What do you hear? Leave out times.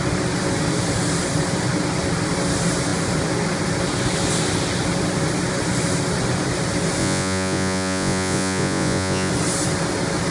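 Paint spray gun hissing as colour coat is laid on.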